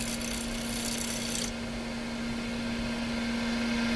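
Wood lathe spinning a maple bowl blank at about 200 RPM, a faint steady hum. The gouge cuts with a light hiss for the first couple of seconds, then the cutting stops.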